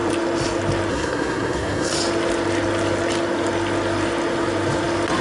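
Beef simmering in its own juices in a frying pan, stirred with a wooden spatula, over a steady hum. A single sharp knock near the end.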